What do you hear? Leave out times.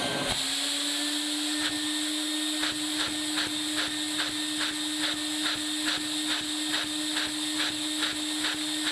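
A vacuum cleaner spins up with a rising whine.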